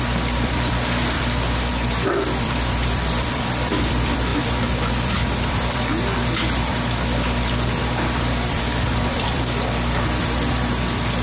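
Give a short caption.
Steady hiss of running water over a low, even hum, broken by scattered sharp clicks and knocks.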